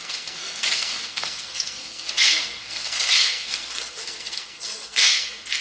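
Slatted window roller shutters being lowered by hand, rattling down in several short bursts of clatter. The loudest and sharpest comes about five seconds in.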